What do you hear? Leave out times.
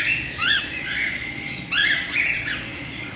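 Cockatiels chirping and squawking.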